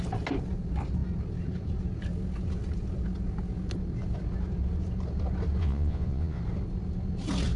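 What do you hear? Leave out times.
Hands squishing and turning raw chicken thighs in a liquid marinade in a plastic basin, over a steady low hum.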